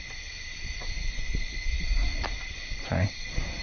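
Crickets chirring steadily in the night, over the low rumble of a vehicle driving on a mountain road in the distance.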